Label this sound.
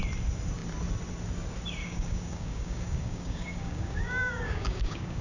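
animal calls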